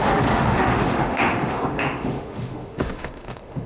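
Audience applause dying away over the first two seconds or so, leaving the separate taps of footsteps on a stage.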